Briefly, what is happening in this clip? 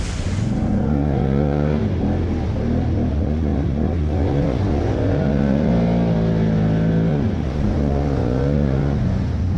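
ATV engines running through deep mud, revved again and again so the pitch rises and falls in repeated sweeps.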